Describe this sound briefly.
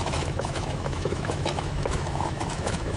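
White-tailed deer hooves stepping on packed snow and frozen ground, giving irregular knocks and crunches at uneven intervals.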